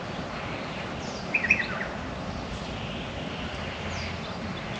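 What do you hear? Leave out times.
Birds at a birdbath.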